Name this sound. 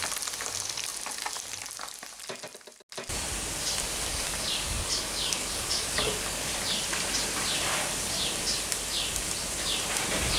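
deep frying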